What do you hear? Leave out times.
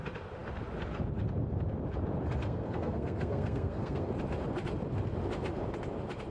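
Diesel multiple-unit train passing on unelectrified track.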